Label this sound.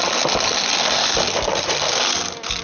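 stones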